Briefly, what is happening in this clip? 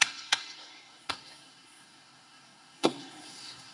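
A few sharp, unevenly spaced knocks.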